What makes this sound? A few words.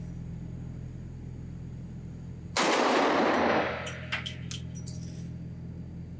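pistol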